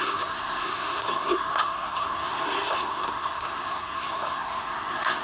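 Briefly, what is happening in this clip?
Fingers handling and prying at a car subwoofer's metal trim ring, giving irregular sharp clicks and small taps of metal against the cone's edge and packaging, over a faint steady hum.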